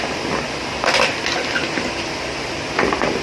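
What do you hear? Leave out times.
Peeled single-clove garlic bulbs being picked off a stainless steel tray and dropped into a plastic food box: a string of irregular light taps and clicks.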